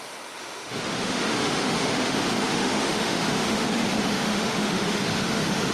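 Heavy rain coming down as an even, steady hiss. It gets suddenly louder about half a second in and stays that loud.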